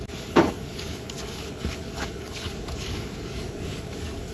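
Plastic spatula stirring thick chili-and-dried-shrimp sambal in a non-stick frying pan: soft scraping, with one sharp knock against the pan about half a second in and a few light taps after.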